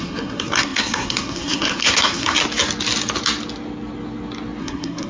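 A paper wax-melt bag being handled, giving a run of light clicks and crinkles that stops about three and a half seconds in, over a faint steady hum.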